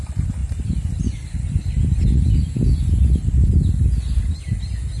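Wind buffeting the microphone in a low, irregular rumble. Faint short falling bird chirps repeat over it, with a faint steady high insect-like hum.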